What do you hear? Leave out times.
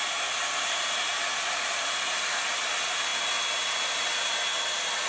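Hot Tools Pro One Step Blowout hot-air brush running, a faint steady rush of air with a thin high whine.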